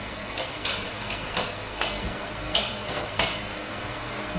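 Steel spanners clinking against a nut and washer as the nut is tightened onto a 6 mm threaded rod: several short, sharp metallic clinks at irregular intervals.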